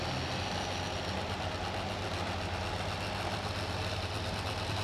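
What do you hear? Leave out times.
Farm stock pulling tractor's diesel engine running under full load while dragging a weight-transfer sled, with a steady low drone and a high turbocharger whine that climbs in pitch and grows louder.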